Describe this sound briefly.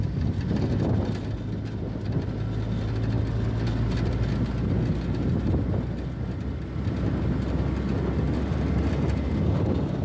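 Wind rushing over the microphone of a moving vehicle.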